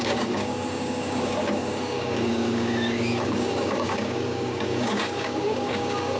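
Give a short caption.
Backhoe's diesel engine running steadily, heard from inside the cab.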